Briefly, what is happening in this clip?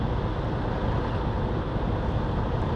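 Car engine and road noise heard from inside the car, an even, steady rumble.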